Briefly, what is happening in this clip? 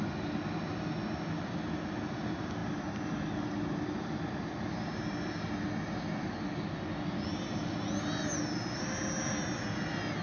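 Electric ducted fans of a radio-controlled Airbus A330 model airliner in flight, a faint whine whose pitch slides down and up as the throttle is worked, over a steady low rumble.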